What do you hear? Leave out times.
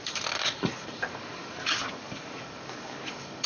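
Loose plastic LEGO pieces clicking and rattling as hands sift through them, in three short bursts.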